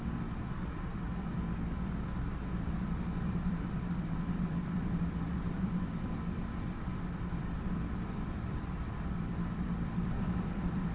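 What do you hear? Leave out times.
Running noise inside a JR 311 series electric train's motor car at speed: a steady rumble of wheels on rail with a low hum from its DC traction motors and gearing, holding an even speed.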